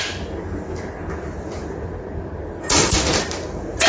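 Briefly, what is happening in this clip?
Hand-held power wrench running on bolts of a 5.9 Magnum V8 engine.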